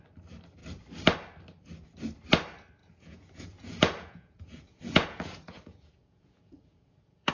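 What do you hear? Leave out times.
Kitchen knife cutting an onion on a wooden cutting board.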